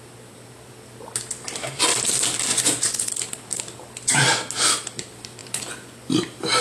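Thin plastic gallon water jug crinkling and crackling in the hands as it is drunk from, in three bursts beginning about one and a half seconds in.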